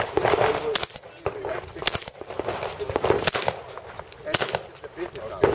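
Semi-automatic pistol fired in a string of single shots, about nine or ten spaced unevenly half a second to a second apart, each report ringing briefly.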